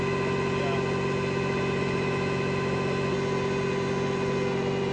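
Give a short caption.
Heavy truck engine idling steadily, a constant even drone.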